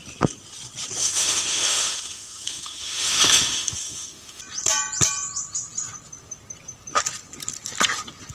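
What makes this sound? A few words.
ladle and pot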